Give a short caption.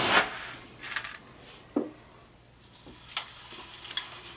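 Granular bonsai substrate being scooped and poured into a pot around a newly placed tree: scattered small clicks of grit.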